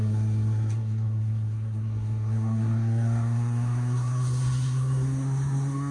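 Car engine running hard, its pitch rising slowly and steadily, with a brief dip in loudness and a jump up in pitch near the end.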